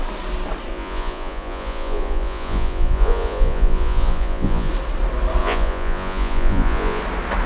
"Round Noon bells on Saturday with open market in the time of COVID19" Soundwalk
Chapter XVIX of Ascolto il tuo cuore, città. I listen to your heart, city
Saturday April 18th 2020. San Salvario district Turin, walking to Corso Vittorio Emanuele II and back, thirty nine days after emergency disposition due to the epidemic of COVID19.
Start at 11:55 p.m. end at 12:20p.m. duration of recording 35'30''
Files has been filtered in post editing to limit wind noise.
The entire path is associated with a synchronized GPS track recorded in the (kmz, kml, gpx) files downloadable here: